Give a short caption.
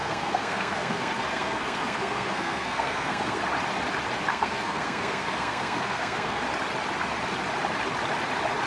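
Shallow rocky mountain brook babbling steadily, water rushing over a small cascade between boulders.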